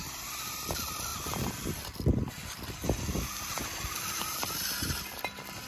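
Remote-control toy tractor's drive motor and gears whining under load as it pulls a trolley heavy with soil and concrete slabs. The whine rises and falls, and the tyres crunch and crackle over dirt and grit.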